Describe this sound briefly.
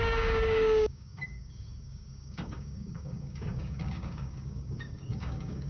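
A dump trailer's electric hydraulic pump whining steadily as it works the bed.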